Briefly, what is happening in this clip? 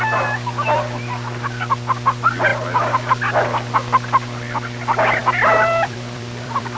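Chickens clucking in short scattered calls.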